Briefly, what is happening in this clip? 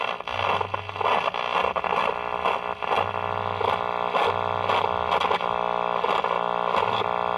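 Remler vacuum-tube radio's speaker putting out loud static and hum with no clear station.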